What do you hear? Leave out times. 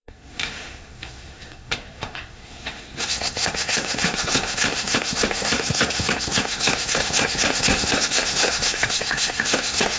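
Small hand bicycle pump worked fast, a rapid, even run of strokes with a rush of air on each, inflating a punctured mountain bike tyre.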